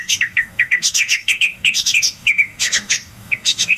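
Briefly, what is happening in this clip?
Yellow-vented bulbuls calling in a noisy, unbroken run of rapid chattering notes: a bulbul lure call.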